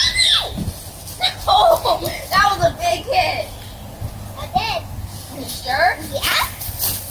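Children's high voices calling out and exclaiming in short stretches, with no clear words, loudest near the end.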